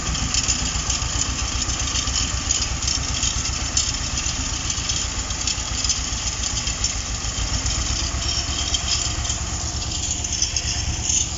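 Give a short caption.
Władymirec T-25A2 tractor's two-cylinder air-cooled diesel running steadily with a fast, even low chug while it pulls a finger-wheel hay rake.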